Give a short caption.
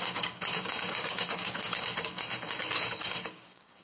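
1936 L.C. Smith & Corona Standard portable typewriter being typed on: fast runs of keystrokes, the typebars clacking against the platen.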